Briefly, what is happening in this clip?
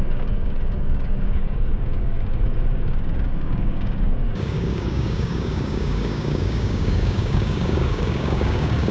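John Deere 6930 tractor's six-cylinder diesel running steadily, heard from inside the cab.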